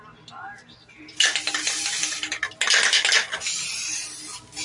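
Aerosol spray can of clear coat, its mixing ball rattling as the can is shaken, then a steady spraying hiss from about three and a half seconds in that stops briefly near the end.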